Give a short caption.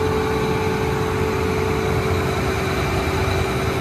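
Harvest machinery engine running steadily with a low rumble and a few steady whining tones.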